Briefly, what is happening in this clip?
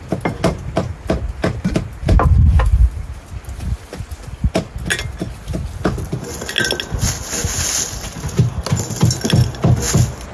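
Irregular knocks and taps of food being prepared at a wooden table.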